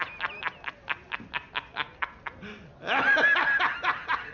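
A man's hearty film-clip laughter, in rapid even 'ha-ha-ha' pulses of about five a second, breaking into a louder, higher laugh about three seconds in, then going back to the quick pulses.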